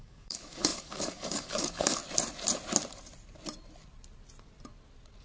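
Coil-spring whisk beating thin cake batter in a stainless steel bowl: a quick run of rhythmic strokes, about three a second, with the wire scraping and tapping the bowl. Near the end a few light single clicks as the whisk slows and is lifted.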